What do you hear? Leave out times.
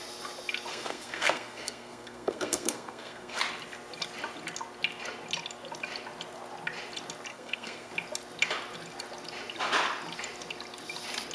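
Water bubbling and dripping with many small irregular clicks and pops, from the running HHO electrolysis cell making gas.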